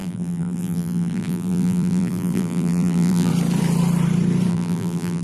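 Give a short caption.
Small motorcycle engine running as it passes close by.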